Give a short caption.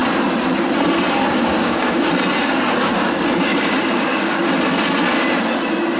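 Intermodal freight train cars rolling past close by at speed: a steady loud rumble of steel wheels on rail, with repeated clicks as the wheels pass over the track.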